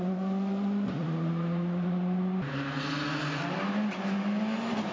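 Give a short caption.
A Škoda Fabia R5 rally car's turbocharged 1.6-litre four-cylinder engine is revved hard through the gears at full stage pace. The pitch climbs in each gear and drops at every upshift, over several passes of the car.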